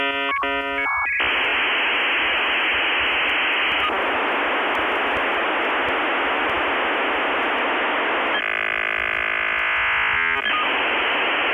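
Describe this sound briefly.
Dial-up modem connecting over a phone line. Steady high tones come first.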